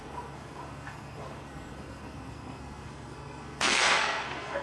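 A single loud, sharp crack about four seconds in, ringing off over about a second, after a quiet, steady background.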